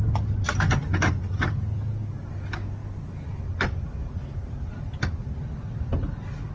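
Scattered sharp clicks and knocks from an aluminium step ladder as a person climbs it, the loudest about three and a half seconds in, over a low steady hum.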